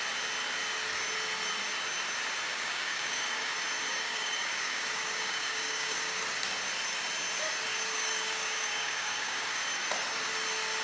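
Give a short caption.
Stick vacuum cleaner running steadily, a constant whine over its rushing air noise, with a few faint light knocks as the head is moved about.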